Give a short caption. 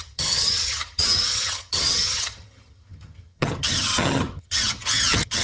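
Cordless drill run in about five short trigger pulses, its motor whine rising with each one.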